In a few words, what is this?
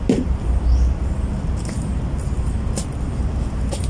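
soil tamping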